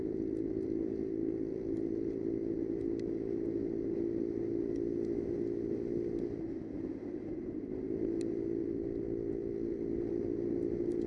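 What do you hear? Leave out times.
Motorcycle engine running steadily while riding along a road, heard from on the bike.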